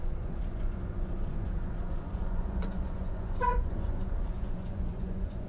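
Volvo bus's diesel engine drone heard from inside the driver's cabin while overtaking a truck, with one short horn toot about three and a half seconds in and a single sharp click a little before it.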